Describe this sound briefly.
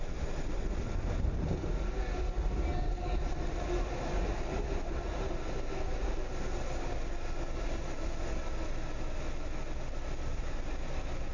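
Washington Metro train heard from inside the railcar: a steady low running rumble with a faint electric motor whine that comes and goes.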